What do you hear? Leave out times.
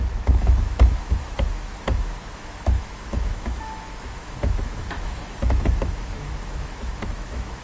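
Typing on a computer keyboard: irregular runs of keystrokes with short pauses between them, each key landing with a dull thud.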